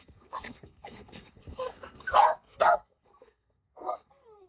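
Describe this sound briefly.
Small terrier-type dogs, including a Yorkshire terrier, giving a string of short, excited barks mixed with whines.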